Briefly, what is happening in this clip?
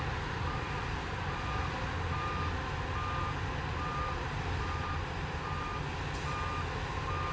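Heavy earthmoving machinery's diesel engine running steadily under load.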